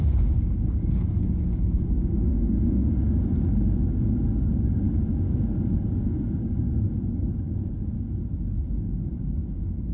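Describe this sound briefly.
Inside the cabin of a Boeing 737 landing.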